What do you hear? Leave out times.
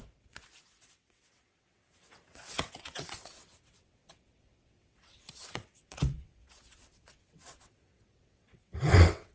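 Stiff cardboard game cards sliding and flicking against each other as a hand sorts through a stack, in several short rustling bursts with quiet gaps between.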